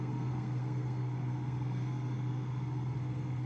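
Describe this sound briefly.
Claas Dominator 98S combine harvester running steadily while threshing wheat: a constant engine hum with the rushing noise of the threshing machinery and straw spreading out the back.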